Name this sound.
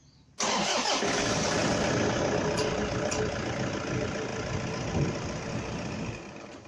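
diesel engine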